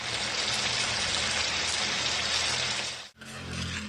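Chayote-root and pea curry sizzling and bubbling in a frying pan: a steady hiss with a low hum underneath. It cuts off abruptly a little over three seconds in, then returns more weakly.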